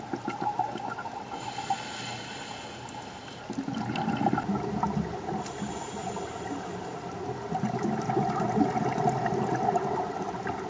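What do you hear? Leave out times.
A scuba diver breathing through a regulator underwater.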